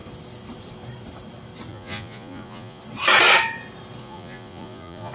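Metal clank of iron skewers knocking together as meat-laden skewers are set in place in a pit tandoor: one loud, briefly ringing clatter a little past the middle, with a few light taps before it.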